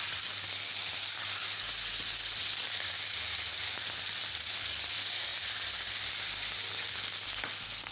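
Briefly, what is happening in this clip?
Chicken kofta balls sizzling steadily as they fry in butter in a frying pan, stirred and turned with a silicone spatula.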